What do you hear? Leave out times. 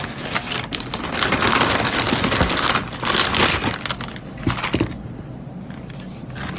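Packaging crinkling and rustling as it is handled, thick with small crackles.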